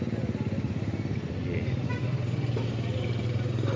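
A small engine running steadily close by, a low pulsing hum that grows stronger about one and a half seconds in.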